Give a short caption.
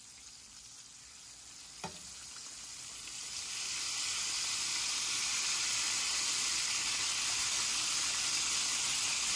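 Floured chicken wings frying in hot oil in a skillet, a steady sizzling hiss.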